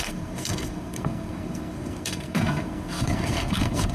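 Hands rummaging in a cardboard phone box to lift out an accessory: scattered light clicks, taps and rustles, the sharpest tap about two and a half seconds in.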